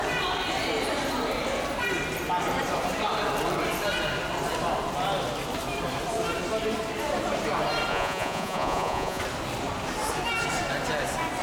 Sinsing, Kaohsiung - Formosa Boulevard Station